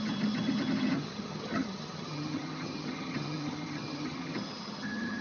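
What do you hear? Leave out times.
MendelMax 2 3D printer's stepper motors whining as the print head traces a small test cube, their tones stepping between a few fixed pitches as the moves change.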